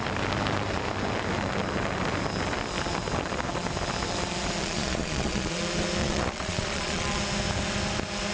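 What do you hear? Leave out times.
DJI Phantom quadcopter's motors and propellers whirring in flight, picked up by the onboard camera, with wind rushing over the microphone. The motor hum shifts in pitch as the drone manoeuvres.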